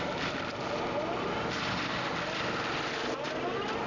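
Takeuchi tracked machine running an FAE forestry mulcher head while grinding brush and tree debris, its pitch rising and falling with the load, with a few sharp knocks.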